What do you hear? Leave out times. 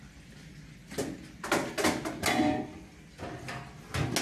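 Metal clanks and knocks from a stainless-steel potato chip cutter being reassembled, as its knife block is set back in and its hopper is refitted. There are two clusters of sharp knocks, a few ringing briefly.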